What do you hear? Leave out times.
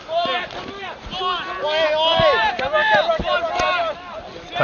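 Indistinct shouting of rugby players calling to each other during open play, a number of voices overlapping.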